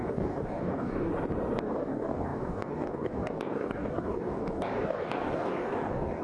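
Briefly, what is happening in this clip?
New Year's Eve fireworks and firecrackers going off all over a city at once: a dense, unbroken rumble of many far-off bangs, with about a dozen sharp cracks standing out from it.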